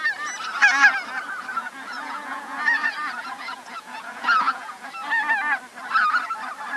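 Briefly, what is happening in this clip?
A flock of geese honking.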